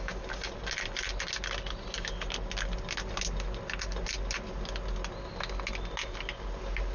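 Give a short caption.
Small clinks, taps and rattles of cooking at a gas cartridge stove: a packet being handled and emptied into a small aluminium pot of boiling water.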